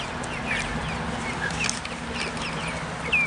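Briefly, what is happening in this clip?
A flock of young Brahma chickens clucking, with many short calls overlapping continuously.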